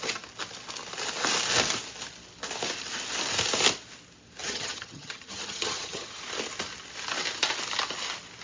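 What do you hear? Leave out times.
Clear plastic packing wrap crinkling and rustling in uneven bursts as it is cut open and pulled apart by hand.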